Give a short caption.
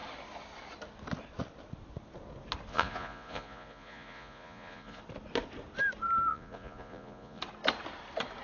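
Skateboard wheels rolling on pavement, with irregular sharp clacks and knocks of the board.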